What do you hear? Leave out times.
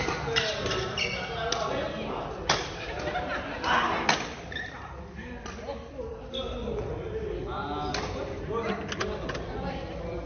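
Badminton rackets striking a shuttlecock in a doubles rally: sharp hits at irregular intervals, ringing in a large hall, with players' voices beneath them.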